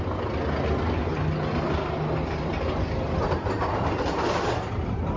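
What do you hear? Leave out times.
Expedition Everest roller coaster train rolling along its track, heard from the front seat: a steady rumble of wheels on the rails.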